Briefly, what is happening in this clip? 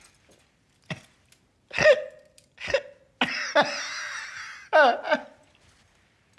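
A man's stifled laughter: short, separate bursts of laughing, with two longer drawn-out breaths between them.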